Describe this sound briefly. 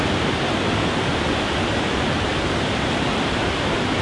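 Small waterfall: water pouring over a low rock ledge into a pool, a steady, even rush that does not change.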